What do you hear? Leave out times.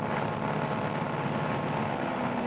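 Light aircraft piston engine running steadily at run-up power of about 2100 RPM, heard from inside the cockpit during the pre-takeoff magneto check.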